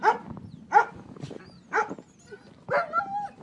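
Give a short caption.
Bernese mountain dog puppy barking.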